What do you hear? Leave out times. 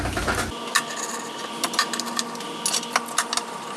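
A Kustom Club Kasino amplifier chassis being pushed back into its cabinet.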